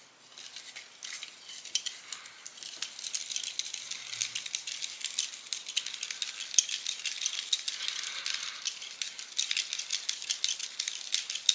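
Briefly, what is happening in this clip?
Hand driver tightening a small M3 screw through the steering knuckle of an RC crawler axle.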